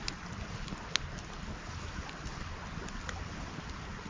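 Split firewood burning in an open fire pit, crackling with sharp, irregular pops over a steady low rumble. The loudest pop comes a little over a second in.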